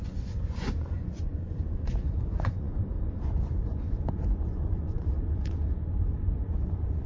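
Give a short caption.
Steady low rumble of a car's tyres and engine heard from inside the cabin while driving.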